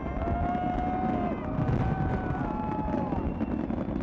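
Several horns sounding long held notes at different pitches, overlapping, each dropping in pitch as it stops, over the rumble and crackle of the last fireworks.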